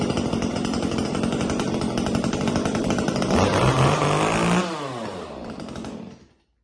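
A Stihl MS 150 TC top-handle chainsaw's small two-stroke engine fires up and runs at high speed. Its pitch rises briefly about three and a half seconds in, then it winds down and stops about six seconds in as the stop switch is pushed forward.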